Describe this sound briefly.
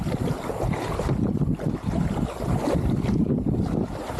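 Water rushing and splashing around a floating cooler towed behind a kayak as it ploughs through the river bow-down, with wind buffeting the microphone.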